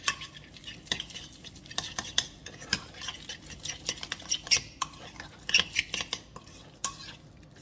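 Metal spoon stirring tuna salad in a ceramic mug, with many quick, irregular clinks and scrapes against the sides.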